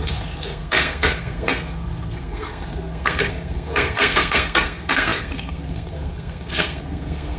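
People eating rice and fish curry with their fingers: scattered short clicks and smacks of mouths and fingers on plates, busiest a little past the middle, over a steady low hum.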